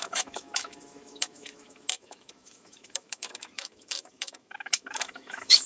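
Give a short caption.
Loose metal screws, bolts and washers clinking as they are sorted by hand.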